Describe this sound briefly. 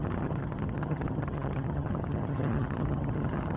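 Street traffic noise with wind buffeting the microphone: a continuous heavy rumble with no pauses.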